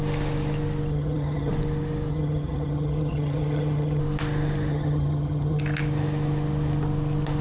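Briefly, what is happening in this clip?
Steady low electrical hum with a few short, sharp plastic clicks from a micropipette and its tips being handled.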